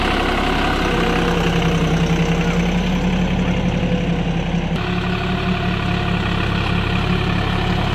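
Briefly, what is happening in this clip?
Tractor diesel engine running steadily while pulling a land leveller over loose soil. The engine note changes abruptly a few times.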